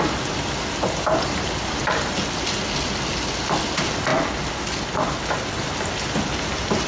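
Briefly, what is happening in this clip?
Meat frying in a pan with a steady sizzle, the meat having given off a lot of its water.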